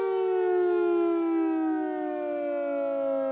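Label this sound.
siren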